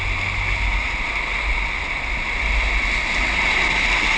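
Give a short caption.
Whitewater rapids rushing and splashing around an inflatable raft, with wind buffeting the microphone.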